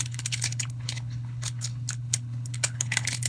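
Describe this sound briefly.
Foil booster-pack wrapper crinkling and tearing as the pack is opened, with rustling and clicking of handled cards, over a steady low hum.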